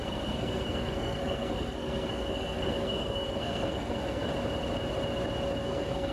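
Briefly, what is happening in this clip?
Train of tank wagons and Class 20 diesel locomotives rolling slowly past close by, its wheels squealing with steady high-pitched tones over a continuous rumble.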